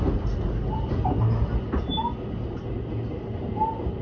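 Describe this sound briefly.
Running noise heard inside a JR West 223 series 2000 subseries electric train's motor car: a steady rumble of wheels on rail that slowly eases off. It carries a few short, faint high squeaks.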